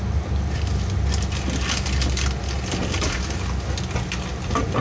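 Broth of chicken and vegetables boiling in a pan on a gas burner: a steady low burner rumble with scattered small bubbling pops, and one sharper click near the end.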